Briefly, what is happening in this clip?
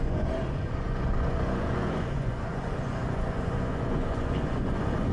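Motorcycle riding noise in traffic.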